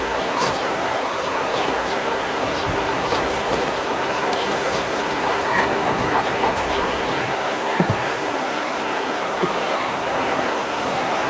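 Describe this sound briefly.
River water running and splashing around wild Asian elephants bathing in the shallows, with an elephant spraying water from its trunk.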